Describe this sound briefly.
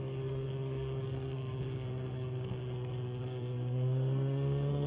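Inline-four sportbike engine running at steady cruising revs.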